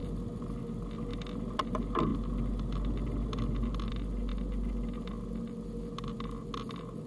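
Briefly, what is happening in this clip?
Fiat Panda Cross driving on a snowy road, heard from inside the cabin: steady engine and tyre rumble.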